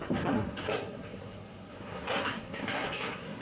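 Tabletop handling noises: a few short knocks and rustles as scissors cut ribbon and a satin ribbon is tied around a tin can, the loudest knock about half a second in.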